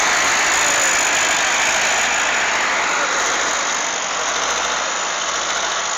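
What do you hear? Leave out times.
Farm tractor engine running under load as it pulls a loaded log trailer, fading gradually as it moves away.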